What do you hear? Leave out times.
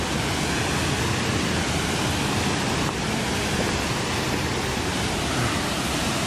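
Waterfall pouring into a rock pool.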